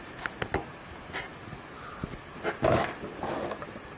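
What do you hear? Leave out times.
Cardboard figure box being handled: a quick run of sharp clicks and taps.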